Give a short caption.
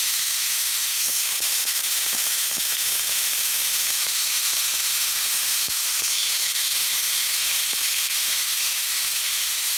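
Marinated lamb chops sizzling as they shallow-fry in hot oil in a frying pan.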